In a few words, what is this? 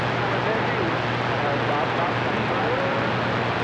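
radio static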